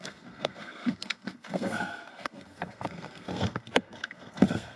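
Hands working the plastic trim panel under a Volvo S80's glove box and unplugging its courtesy-lamp connector: irregular plastic clicks and knocks with rustling between them.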